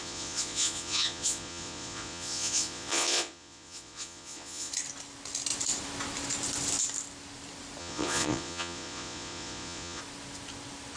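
Light handling sounds on a workbench: the crackle of backing paper being peeled off a self-adhesive leatherette, and small clicks. Two louder knocks, about three seconds in and near eight and a half seconds, come as the camera body is handled. A faint steady hum runs under it all.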